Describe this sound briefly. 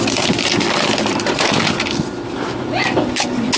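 Sheets of paper and a roll of clear sticky tape being handled on a table: rustling and crinkling with scattered light taps and crackles.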